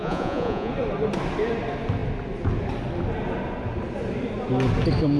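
Badminton racket hitting a shuttlecock during a doubles rally: two sharp hits, one about a second in and one near the end.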